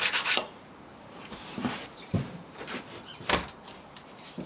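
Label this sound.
sanding, spray can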